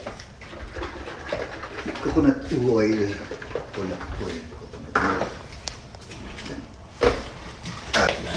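Indistinct talking in a small kitchen, with a couple of sharp knocks about halfway through.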